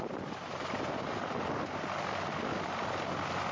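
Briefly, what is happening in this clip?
CH-53E Super Stallion heavy-lift helicopter, its three turbine engines and rotors running steadily in flight with a sling load.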